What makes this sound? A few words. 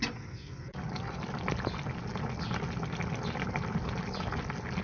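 simmering broth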